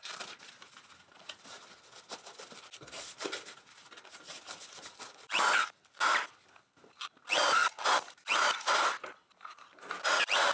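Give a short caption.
Foam pipe insulation sleeves being pushed and slid over composite water pipes, making a run of irregular scraping and rustling sounds.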